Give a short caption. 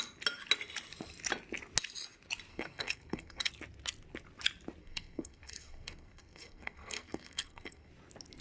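Eating utensils clinking and scraping against a dish, many quick clinks each with a short ringing tone, mixed with chewing.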